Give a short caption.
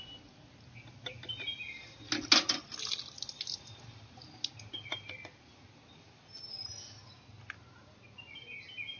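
Liquid pouring and sloshing in a plastic 2-litre hand pump sprayer as insecticide solution is mixed in it, with a few knocks of the plastic.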